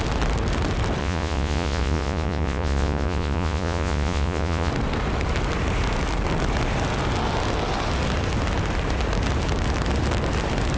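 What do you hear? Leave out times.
Dirt bike running steadily at speed, its engine mixed with heavy wind buffeting on the microphone.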